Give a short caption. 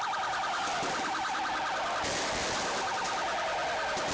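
Large crowd of football supporters singing and chanting, very loud and overloading the recording. A fast-pulsing, siren-like tone runs steadily under the voices.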